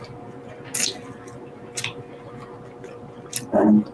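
Chewing a mouthful of food close to the microphone: a few soft, wet mouth clicks about a second apart, then a short hummed "mm" near the end.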